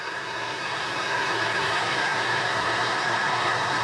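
Diode laser engraver framing a square: its stepper motors drive the head along the outline over the steady whirr of the machine's fan, the sound slowly growing louder.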